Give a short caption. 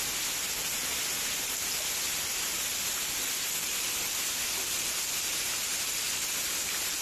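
Heavy rain pouring steadily, an even unbroken hiss.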